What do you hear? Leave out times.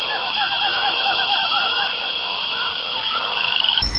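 Frogs croaking in a dense chorus, with steady high trilling behind.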